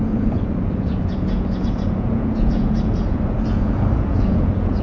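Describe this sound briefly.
Steady low rumble of traffic with bursts of quick, high, sharp taps: a woodpecker pecking at a tree.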